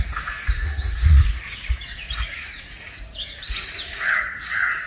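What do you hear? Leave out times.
Birds calling in the woods.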